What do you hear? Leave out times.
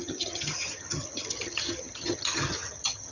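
Close-up eating sounds of poori being chewed by hand: wet chewing and lip smacks with many small scattered clicks, over a faint steady high whine.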